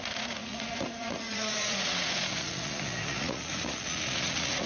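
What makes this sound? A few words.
fireworks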